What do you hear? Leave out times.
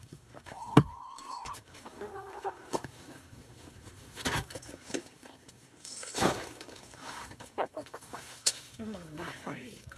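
Hens clucking close by.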